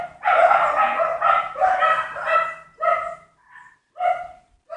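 A dog barking over and over, in quick runs for the first few seconds and then more slowly.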